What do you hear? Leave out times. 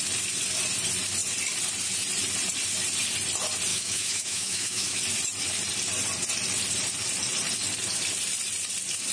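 Potato wedges and green vegetable pieces sizzling steadily as they fry in oil in a metal kadai, turned with a metal spatula.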